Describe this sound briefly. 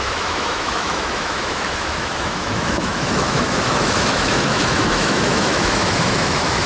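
Waves washing against a rocky shore, a steady rush that swells and eases, with some wind.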